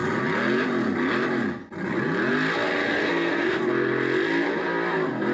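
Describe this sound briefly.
Scale RC rock crawler's motor and drivetrain whining under throttle, its pitch sweeping up and down repeatedly as the throttle is worked.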